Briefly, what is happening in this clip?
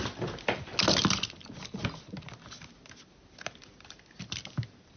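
Irregular light clicks and taps of a smartphone and small parts being handled during a screen repair.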